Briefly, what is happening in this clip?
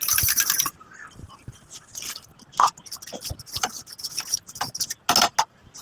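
A metal fork scraping and clicking against a metal pan as a masala is stirred, with stretches of frying sizzle.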